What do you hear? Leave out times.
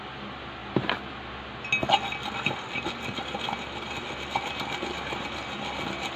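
Pebbles dropped into a glass mug of water, sauce, salt and sand.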